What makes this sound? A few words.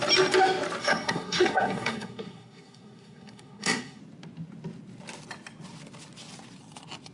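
lottery drum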